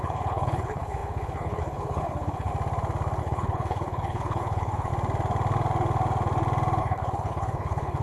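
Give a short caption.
Small dual-sport motorcycle engine running at a steady cruising speed while riding a rough dirt road, heard from the rider's position.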